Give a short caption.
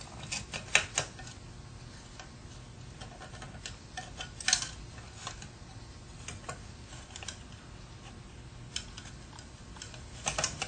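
Irregular light metallic clicks and clinks as the Franklin motor's steel case and end bell are fitted back together by hand and turned on their through-bolts, in scattered clusters over a faint steady hum.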